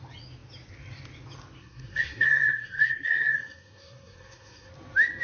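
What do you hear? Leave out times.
Short, clear whistled notes, high-pitched and each dipping slightly in pitch: first a quick run of about eight.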